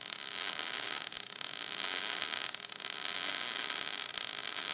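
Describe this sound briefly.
MIG welder laying a bead on steel tubing: the steady crackle and sizzle of the wire-feed arc.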